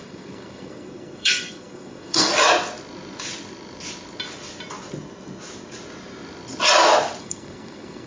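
A metal spoon and a metal ring mould clinking against a ceramic plate and a frying pan: a ringing clink about one and a half seconds in, a louder clatter a second later, then a longer scrape near the end as the spoon scoops in the pan.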